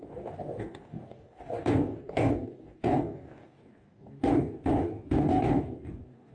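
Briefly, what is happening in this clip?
A magfed paintball marker fires about a dozen sharp pops in irregular bursts of one to three shots. The pops echo in a small brick room.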